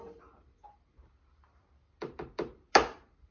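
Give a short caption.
Kitchen handling knocks.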